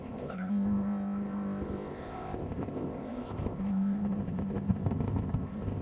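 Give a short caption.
Honda H23A 2.3-litre four-cylinder, heard from inside the cabin, pulling hard through the gears: the revs climb and drop back at each upshift.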